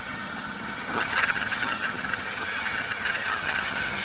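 ATV engine running slowly with a steady low hum, as the quad creeps down an icy slope. From about a second in, a louder crackling crunch of tyres on snow and ice joins it.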